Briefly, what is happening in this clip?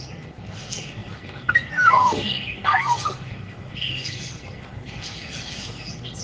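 A puppy yelping during play.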